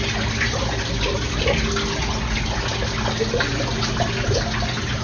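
Water trickling and dripping, with many small scattered drips over a steady low hum.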